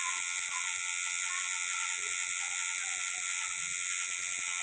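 Electric tattoo machine buzzing steadily with a high-pitched tone while its needle works into the skin of a forearm.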